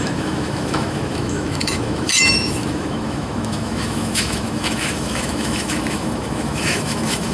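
A few light metal-on-metal clinks as a steel pedal arm is handled and set into a bench vise. The loudest, with a short metallic ring, comes about two seconds in.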